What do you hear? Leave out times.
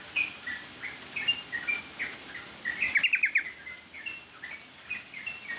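Yellow-vented bulbul (trucuk) calling without a break in quick, short chirping notes, the female's call used to coax males into singing.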